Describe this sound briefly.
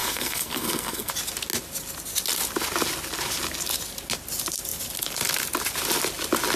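Moulded blocks of reformed gym chalk being snapped and crushed by hand in a bed of chalk powder: dry, crunchy crumbling broken by a dozen or so sharp cracks as pieces break off.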